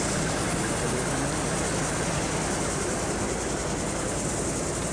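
Rice combine harvester's engine running steadily under load while its unloading auger pours threshed rice grain into a truck's cargo bed, a continuous loud hum with a high hiss over it.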